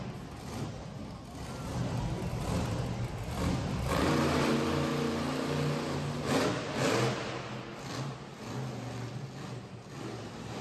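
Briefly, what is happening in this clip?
Monster truck engine revving over and over, rising and falling in pitch.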